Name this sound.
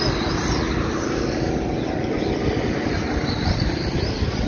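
background noise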